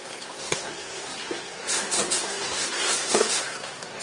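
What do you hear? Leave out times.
Tablet assembly line at work.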